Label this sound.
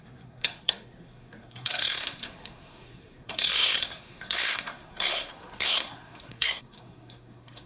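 ratchet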